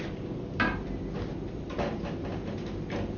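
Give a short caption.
Metal ladle scraping and knocking against a wok while stirring thick sambal tumis chilli paste.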